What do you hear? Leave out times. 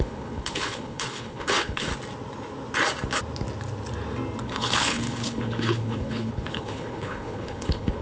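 Crisp toast being bitten and chewed: several separate crunches.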